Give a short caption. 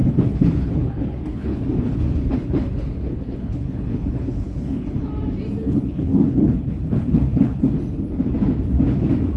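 Inside an EDI Comeng electric train running at speed, with a steady rumble of wheels on rail, a constant hum from the traction motors, and repeated clicks and clacks as the wheels cross joints and points.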